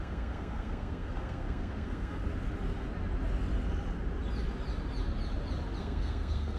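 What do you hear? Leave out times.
City street traffic: cars and scooters passing through a busy intersection, a steady low rumble of engines and tyres.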